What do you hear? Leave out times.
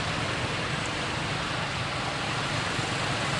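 Steady road-traffic noise: an even, unbroken rumble and hiss with no single vehicle standing out.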